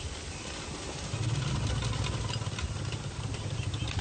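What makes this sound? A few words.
engine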